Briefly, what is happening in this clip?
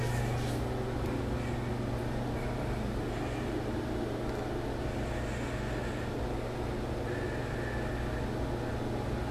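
Steady low machine hum.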